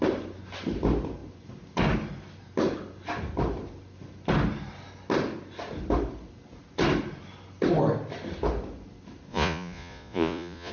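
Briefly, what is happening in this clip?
A person doing burpees on rubber gym flooring.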